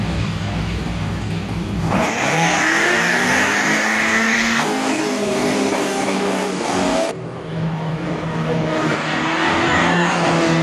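Car engine idling with a low rumble, then about two seconds in revving up and accelerating hard through the gears, the pitch climbing and dropping back at each of three shifts, as in a street race.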